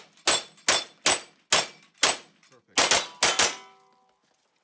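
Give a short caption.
Rapid fire from a Taran Tactical Glock 17L Combat Master 9mm pistol: around thirty shots, many in fast pairs, with steel targets ringing after hits.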